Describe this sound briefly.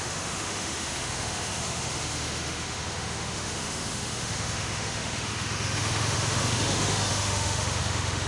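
Road traffic: motor vehicle engines running along a city street in a steady rumble.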